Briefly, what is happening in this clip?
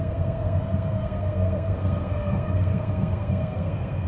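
Interior running sound of a JR 225-5100 series electric train's motor car with a Toshiba IGBT inverter: a steady low rumble from the wheels on the rails, with occasional clicks over rail joints.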